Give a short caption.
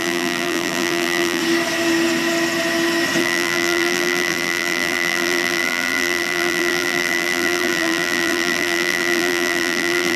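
Moosha commercial blender running steadily at high speed inside its clear sound enclosure, blending milk, cappuccino powder and ice cubes into an iced drink. An even whine that holds its pitch throughout.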